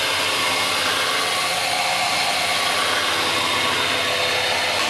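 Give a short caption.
Handheld electric polisher running steadily with a thin whine, its small wheel grinding and brushing across the surface and edges of a stainless steel channel letter.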